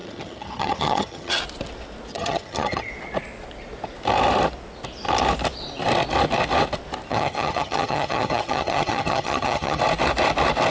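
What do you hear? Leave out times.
Hand saw cutting through wood in quick, even back-and-forth strokes.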